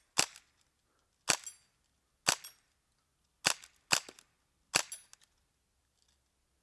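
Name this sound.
BB gun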